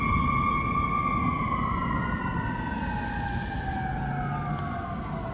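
Fire ladder truck's siren wailing, its pitch holding for a moment and then sliding slowly downward as it fades with the truck driving away, over a low road rumble.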